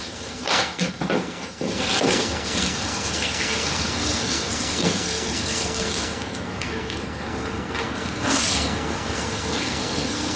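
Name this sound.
hammer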